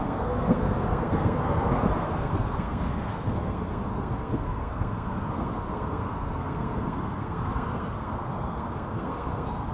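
Wind buffeting the microphone: a steady, uneven low rumble with a hiss above it.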